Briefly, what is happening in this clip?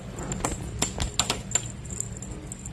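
A Sphynx kitten playing with a dangling string toy on a fleece bed: scattered light clicks and faint tinkles.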